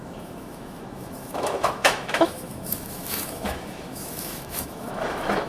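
Knocks and rattles of a plastic shopping cart being handled and pushed off. A cluster of sharp knocks about one and a half seconds in is the loudest part, and a few lighter knocks follow.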